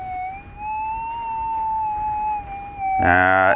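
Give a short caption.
Minelab GPX 6000 gold detector with an 11-inch coil at sensitivity 10, its threshold tone sounding continuously and wavering slowly up and down in pitch. The tone is loud over salty wet beach sand near the water: the salt is making the machine noisy.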